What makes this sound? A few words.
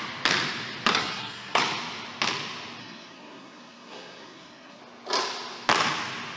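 basketball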